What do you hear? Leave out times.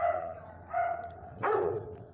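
Dogs in shelter kennels barking over and over, about ten short barks.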